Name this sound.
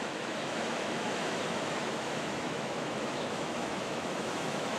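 surf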